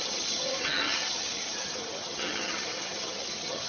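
Steam hissing steadily from NSWGR C32 class steam locomotive 3237 standing at the platform, with a louder gush of steam about a second in.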